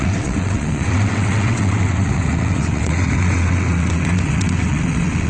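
Off-road trial truck's engine running steadily at low revs as it creeps through mud, the note rising slightly about half a second in.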